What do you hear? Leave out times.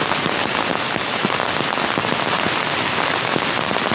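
Rain falling, a steady hiss dotted with many separate drop hits.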